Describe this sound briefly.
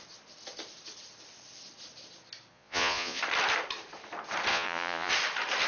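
A large sheet of paper rustling and crackling as it is handled. Light rustles and taps come first.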